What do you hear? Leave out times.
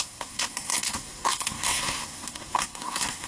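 Steel parts of a PKM machine gun's bolt group clicking and clacking as the bolt is seated in the bolt carrier and the carrier with its gas piston is slid into the receiver.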